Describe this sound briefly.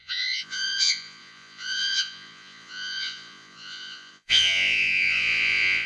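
Eagle calls: a string of about seven short, high, shrill calls, each sliding slightly down in pitch.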